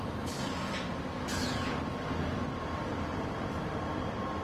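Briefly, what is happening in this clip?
A loaded coal train's diesel locomotives and cars rolling slowly while braking to a stop.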